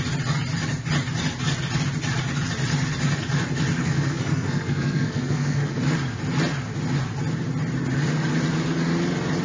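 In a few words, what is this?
car engine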